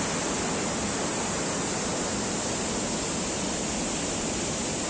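Mountain river rushing over rocks and down a small waterfall: a loud, steady rush of water, described as sounding powerful.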